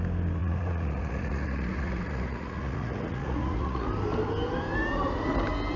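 BMW CE 04 electric scooter's motor whine rising in pitch as it accelerates, starting about halfway through and levelling off near the end, over a steady low rumble of wind and road.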